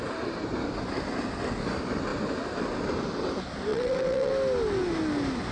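Steady rushing roar of a waterfall and creek. About two-thirds of the way in, a person's voice makes a long, falling 'ooh'.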